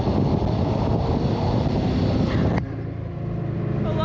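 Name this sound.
car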